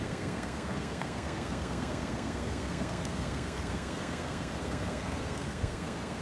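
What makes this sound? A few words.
ambient noise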